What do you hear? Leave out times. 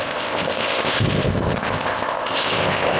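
Wind buffeting the microphone over a Subaru Forester's boxer engine running at low speed, with its tyres rolling over loose gravel.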